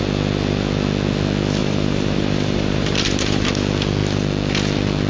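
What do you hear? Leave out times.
Steady low electrical hum from the sound system.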